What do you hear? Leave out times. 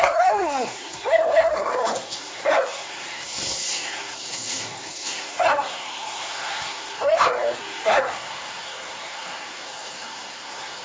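Alaskan Malamute barking and vocalizing at a running vacuum cleaner in repeated short outbursts, a few sliding down in pitch. The vacuum's steady hum runs underneath.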